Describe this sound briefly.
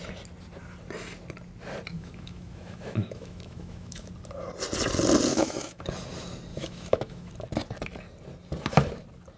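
Close-miked eating: a wooden spoon scraping and clicking in a plastic tub of Oreo ice cake softened with milk, with chewing and wet mouth sounds. Scattered short clicks.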